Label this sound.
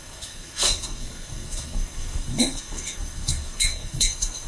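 dog paws on bowl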